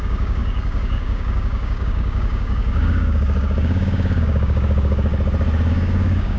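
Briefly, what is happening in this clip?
Honda CRF1100L Africa Twin's parallel-twin engine running as the motorcycle rides along, its note shifting up and down several times.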